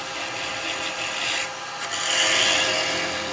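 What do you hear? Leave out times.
Wood lathe running with a steady motor hum while a turning tool cuts a spinning bowl blank.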